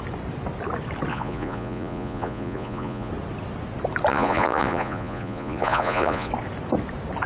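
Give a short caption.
Kayak on the water.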